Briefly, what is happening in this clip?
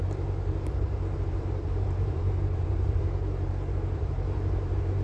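Steady low hum and rumble of background machinery, even throughout.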